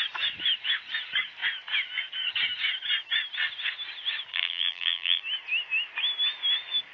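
A rapid run of high-pitched animal squeaks or peeps, several a second and often overlapping, each note arching up and down in pitch.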